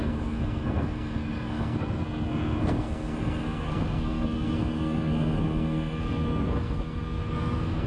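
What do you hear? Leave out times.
Tiller-steered outboard motor on a flat-bottom boat speeding up.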